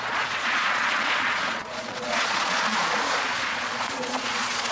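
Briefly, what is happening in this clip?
A sit-ski's edges carving and scraping over hard snow through giant slalom turns.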